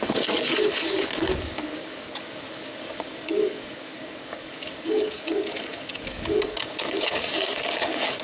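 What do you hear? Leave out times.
A paper template handled and cut out with scissors.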